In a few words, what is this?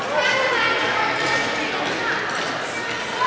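crowd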